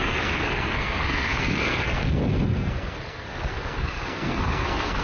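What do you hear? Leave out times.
Small waves breaking and washing over a pebble shore.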